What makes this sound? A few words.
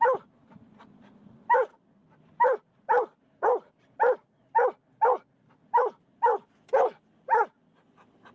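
dog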